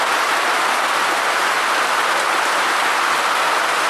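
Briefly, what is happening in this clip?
Steady rain falling on wet ground, an even, unbroken hiss that neither builds nor eases.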